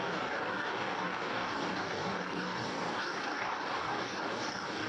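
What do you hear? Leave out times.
An electric wood chipper fed by a slat conveyor runs under load, with a dense grinding noise as it chews sawmill slab offcuts into chips, over a steady machine hum.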